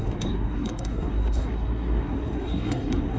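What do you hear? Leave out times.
Honda Civic driving, heard from inside the cabin: a steady low rumble of engine and road noise.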